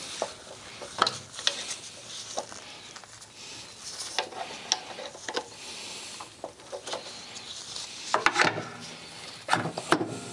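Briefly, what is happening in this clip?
Pliers working rubber hoses and clamps off an old carburetor: irregular small metal clicks, rubbing and scraping.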